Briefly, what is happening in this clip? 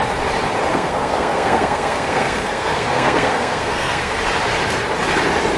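A passenger train, the Howrah Rajdhani, rushing past close by at speed, its coach wheels clacking over the rail joints amid loud rushing noise.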